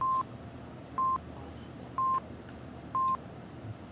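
Film-leader countdown beeps: a short beep at one steady pitch, once a second, five times, one for each number counted down. Beneath them runs a steady hiss with faint clicks.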